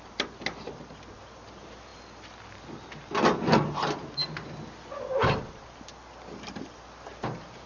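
Pickup truck camper shell being opened. A few latch clicks, then a loud rattling scrape as the rear glass hatch is lifted, then a heavy thunk about halfway through as the tailgate drops open. A few lighter knocks follow.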